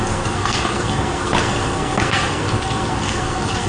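Hands mixing a creamy fruit salad in a plastic bowl: soft wet squishing with scattered small clicks, the sharpest about one and a half seconds in, over a steady low hum.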